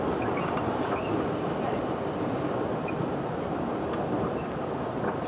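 Running noise inside a JR 211 series electric train at speed: a steady rumble of wheels on the rails.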